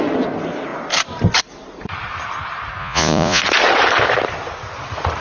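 Hunting rifle shots. An echoing tail carries into the start, two quick shots come about a second in, then a loud shot about three seconds in, followed by several more in quick succession with a long echo.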